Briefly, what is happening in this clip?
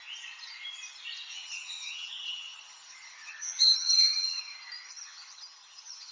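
Songbirds chirping and singing.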